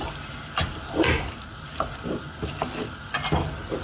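A wooden spoon stirring chicken and chopped vegetables in a stone-coated pot, scraping and knocking irregularly against the pan, with the loudest knock about a second in, while the food fries in hot oil.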